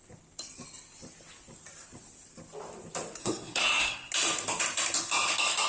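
Slotted steel ladle scraping, knocking and rattling against a steel kadai as a nest of frying omapodi sev is turned and lifted out of hot oil. The clatter starts about three seconds in, with one sharp loud knock and a short metallic ring.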